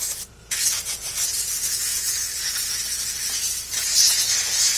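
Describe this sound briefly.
Compressed-air blow gun hissing in long blasts as it blows dirt and fuel residue off a carburetor.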